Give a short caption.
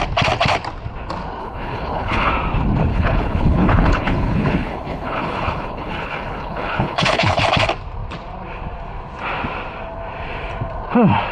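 Airsoft rifle firing on full auto.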